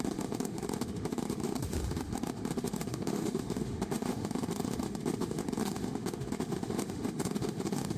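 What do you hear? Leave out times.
Fireworks barrage: a dense, unbroken roll of rapid bangs over a heavy continuous rumble, with no pause between the reports.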